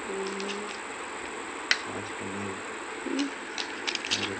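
A few sharp plastic clicks as a wireless earbud charging case is handled and its flip lid opened: one about two seconds in, several near the end. Under them runs a steady high-pitched whine.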